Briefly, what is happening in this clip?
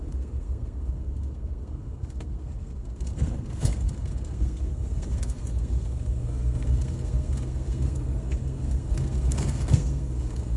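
Car engine and tyre noise heard from inside the cabin while driving, a steady low hum.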